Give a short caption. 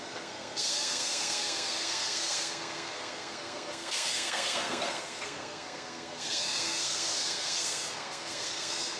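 Sawmill band headrig and log carriage at work.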